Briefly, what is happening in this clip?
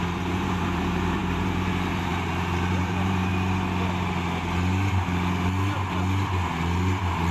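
Off-road 4x4 engines running and revving under load in mud, the pitch rising and falling.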